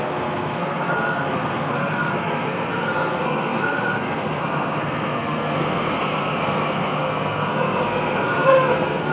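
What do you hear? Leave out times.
School bus engine running as the bus pulls out past the camera.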